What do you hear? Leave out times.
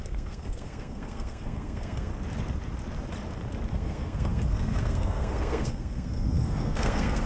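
Mountain bike ridden fast down a dirt trail: heavy wind rush on the camera microphone over tyre noise on dirt, with knocks and rattles of the bike over bumps. The noise dips briefly several times.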